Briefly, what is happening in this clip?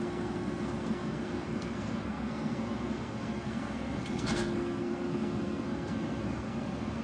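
Mack LE garbage truck's diesel engine held steady at raised revs while the EZ Pack Goliath rear loader's packer runs through its compaction cycle, with several clanks and short hisses of air.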